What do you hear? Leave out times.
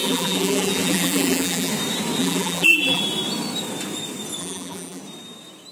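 Busy roadside street noise: traffic, background voices and a few short horn toots, over oil sizzling in a large frying wok.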